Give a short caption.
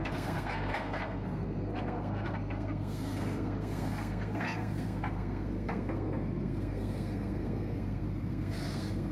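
Long-reach excavator's diesel engine running steadily under load, with its hydraulics working the boom, and short bursts of scraping and sloshing at irregular intervals as the bucket digs and lifts wet mud from the drain.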